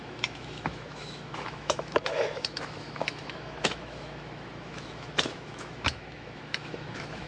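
Handling and movement noise: irregular sharp clicks and light knocks as a camera is carried down along the side of an RV, over a steady low hum.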